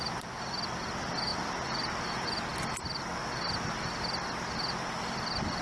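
Wind rushing steadily over the microphone, with an insect chirping in short high pulses about twice a second; a stronger gust buffets the microphone near the end.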